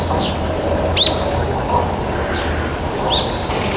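A small bird chirping: a few short, high calls, each sweeping up and holding briefly, one every second or two, over a steady low outdoor hum.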